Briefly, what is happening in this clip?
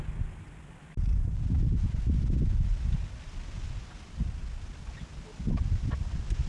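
Wind buffeting the microphone: a low, gusty rumble that drops away and returns abruptly, with a few faint knocks.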